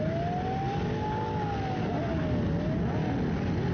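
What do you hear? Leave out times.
A parade of many motorcycles riding slowly past at once, a dense mix of engines whose pitches rise and fall as riders blip their throttles.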